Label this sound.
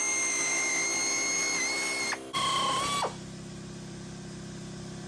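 power tool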